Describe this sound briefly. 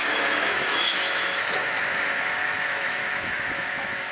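Automatic cross-cut saw line for slab wood running: a steady mechanical din from its motors and conveyor.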